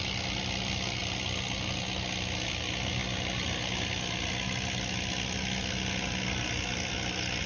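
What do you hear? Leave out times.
Antique farm tractor engine running steadily.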